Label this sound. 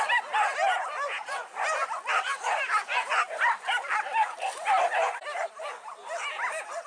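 dog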